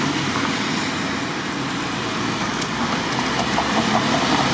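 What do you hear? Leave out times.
Street traffic noise with a vehicle engine.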